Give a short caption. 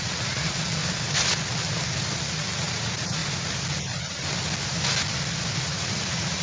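Steady outdoor rushing noise picked up by the nest camera's microphone, with a constant low rumble under a hiss.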